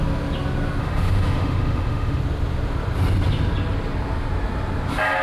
德林寺, Luzhu Dist., Taoyuan City - In the temple
In the temple, traffic sound, firecracker, Bells, drum
Luzhu District, Taoyuan City, Taiwan